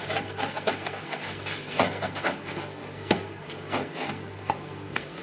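Screwdriver scraping and picking at rusted sheet steel and flaking debris on a Volkswagen Transporter T4's rotten inner wing and wheel arch: faint, irregular scratches and ticks.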